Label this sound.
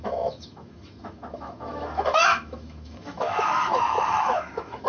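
chicken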